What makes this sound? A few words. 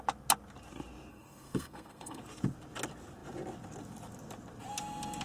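wire connector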